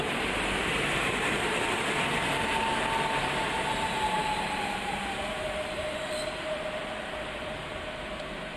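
Koleje Małopolskie electric multiple unit arriving at a station platform: the rumble of wheels on rail, loudest early and fading, with a thin brake or wheel squeal that slides down in pitch partway through and then holds as the train slows.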